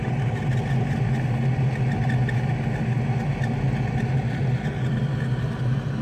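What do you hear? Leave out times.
Trane 4YCC gas pack's combustion blower (draft inducer) running steadily with no burner ignition. The unit fails to fire, probably because water in the blower housing stops it pulling enough vacuum to close the pressure switch.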